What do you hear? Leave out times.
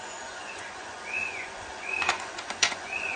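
Birds chirping over a steady background hiss.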